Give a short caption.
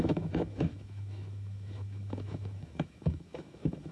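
Stainless steel sink strainer clicking and knocking against a plastic sink basin as it is fitted and pressed into the drain hole.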